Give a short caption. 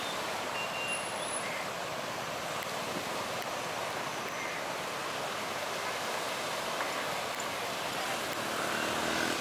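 Steady rushing of a fast-flowing river in flood, an even noise with no letup.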